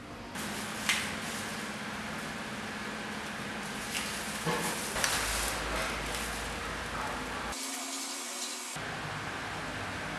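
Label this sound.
spray can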